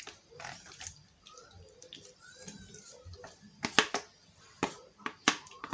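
Cooked elbow macaroni sliding out of a plastic colander into a frying pan of sauce: soft wet slithering and patter, with a few sharp clicks in the second half as the colander is tapped against the pan.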